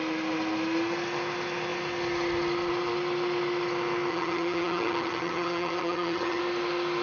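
KitchenAid countertop blender running steadily, pureeing lemon juice, garlic and toasted spices and grinding the spices fine. The motor's pitch rises slightly about half a second in, then holds.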